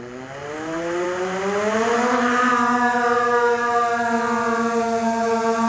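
Skydio 2 quadcopter's motors and propellers spinning up at takeoff: a hum that rises in pitch over about two seconds as the drone lifts off, then holds a steady hover tone.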